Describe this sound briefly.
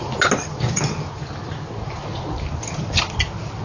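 Cutlery clinking and scraping on plates during a meal.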